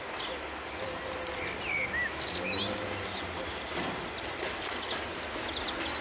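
Small birds chirping and singing over a faint low rumble from the two Class 37 diesel locomotives still some way off, with a single sharp click about two-thirds of the way through.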